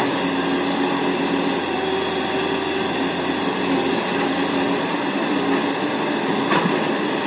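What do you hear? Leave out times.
Kobelco hydraulic excavator's diesel engine running steadily under working load.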